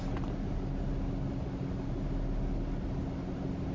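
Steady low hum of a running car heard inside its cabin, an Infiniti G37, with a constant low tone in it. A couple of soft clicks come near the start.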